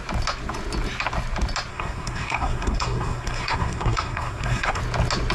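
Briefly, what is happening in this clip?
Small model hit-and-miss engine being turned over slowly by hand at the flywheel.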